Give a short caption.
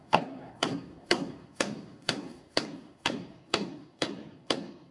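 Hammer blows on the timber roof frame: a few light taps.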